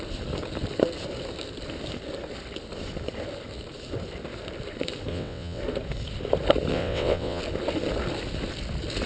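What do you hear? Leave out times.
Mountain bike descending at speed: tyres rolling over wet gravel and dirt, with the bike's chain and frame rattling over bumps.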